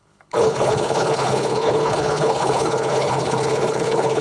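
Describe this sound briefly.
Craftsman 22-inch scroll saw running steadily, its blade stroking up and down as it cuts an outline through a wooden board, a continuous even buzz.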